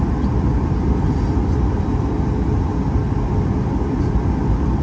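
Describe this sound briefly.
Cabin noise aboard a Boeing 737 MAX 8-200 taxiing: a steady low rumble from its CFM LEAP-1B engines at taxi power and the airframe rolling along the taxiway, with a few faint clicks.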